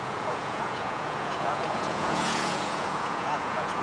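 Road noise from inside a moving Volvo C70 convertible: steady engine and tyre noise, with a louder rush of passing traffic about two and a half seconds in.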